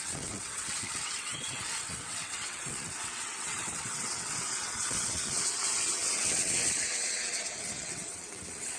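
Vehicle engines running at a busy minibus station: an uneven low rumble with a steady hiss above it.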